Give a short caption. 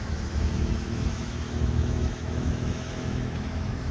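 OMP Hobby M2 V2 electric RC helicopter in flight.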